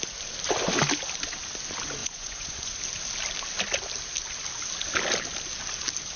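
Splashing and sloshing in shallow tidal water as a hand and feet move through it while wild oysters are gathered from the mud, over a steady hiss of rain falling on the water. Two louder splashes stand out, about half a second in and again about five seconds in.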